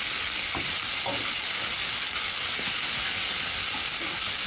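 Hand-chopped beef patties and onion slices sizzling steadily in a frying pan, with a few light taps about half a second in as a slotted spatula turns the onions.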